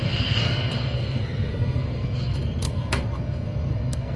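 Steady low rumble of city street traffic coming in through an open window, with a brief higher hiss about half a second in and a few light clicks later on.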